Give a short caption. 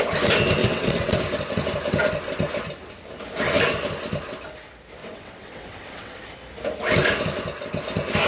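Small petrol engine driving an air compressor: several short bursts as it is cranked and fires briefly.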